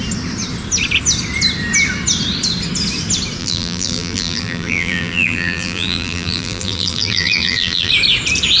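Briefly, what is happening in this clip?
Birds singing.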